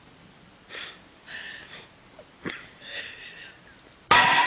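A claw hammer strikes a nail in a wooden beam with one loud blow near the end, after a light tap about two seconds in and a few quiet breaths.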